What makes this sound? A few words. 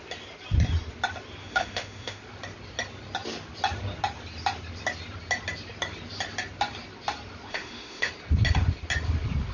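spoon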